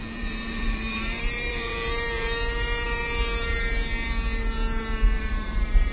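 Evolution GX10 10cc two-stroke petrol engine of a Precedent T180 RC model plane buzzing in flight, its pitch shifting slightly as the plane moves across the sky. A low wind rumble on the microphone runs underneath.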